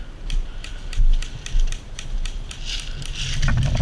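Airsoft guns firing: a run of sharp, irregularly spaced mechanical clicks from the guns' gearboxes cycling, with a heavy knock about a second in.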